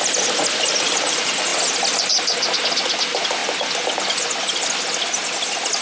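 A flock of month-old indigenous chicks peeping and cheeping, many short high calls overlapping over a steady hiss.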